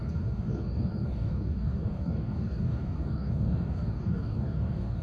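Steady low rumble of cabin noise inside an Airbus A350-1000 in flight: airflow over the fuselage and its Rolls-Royce Trent XWB-97 engines, heard from a window seat over the wing.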